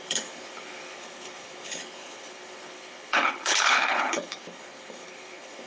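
Metal tool clicking and scraping against metal parts inside a Sigma 500mm f4.5 lens barrel while working an internal retaining ring loose: a few light clicks at the start, then a louder metallic clatter and scrape about three and a half seconds in.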